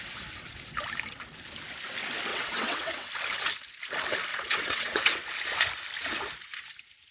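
Shallow lake water splashing and trickling among rocks at the shoreline, with a few short clicks; it drops abruptly to near silence about six and a half seconds in.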